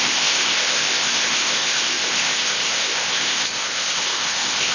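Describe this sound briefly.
Steady rushing of a small underground waterfall.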